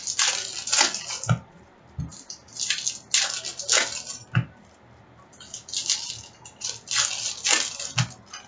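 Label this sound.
card pack wrapper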